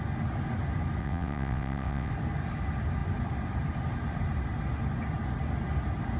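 Steady rumble and hiss of a laboratory fume hood's exhaust airflow, with a few faint ticks.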